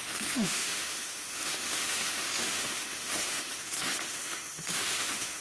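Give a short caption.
Chopping strokes of a blade cutting into a woody stem in undergrowth.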